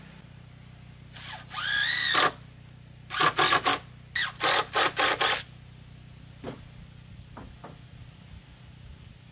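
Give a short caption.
Cordless drill driving screws into the deck lumber in several bursts.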